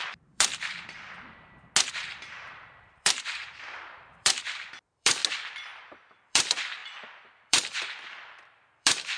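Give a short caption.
Suppressed rifle fire from a SIG Spear LT fitted with an Energetic Armament Peak 30 silencer: each shot a sharp report with a short ringing tail.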